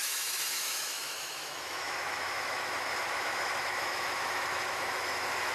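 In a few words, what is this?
diesel railcar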